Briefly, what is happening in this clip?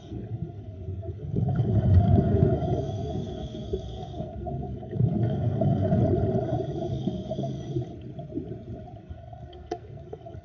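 Scuba diver breathing through a regulator underwater.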